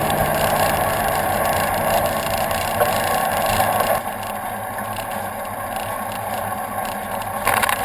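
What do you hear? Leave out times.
Wind buffeting a bicycle-mounted camera's microphone, with tyre and road noise, as a road bike rides along.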